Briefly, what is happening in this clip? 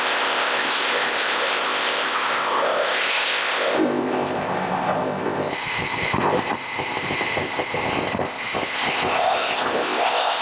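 Twin jet engines of F/A-18F Super Hornets running loud on a carrier flight deck, a high whine sliding up and down in pitch over the roar.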